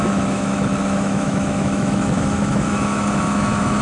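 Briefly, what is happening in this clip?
Snowmobile engine running steadily at cruising speed, loud, its pitch dipping and rising slightly now and then.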